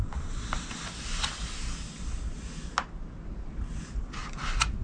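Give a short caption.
Pencil writing on paper.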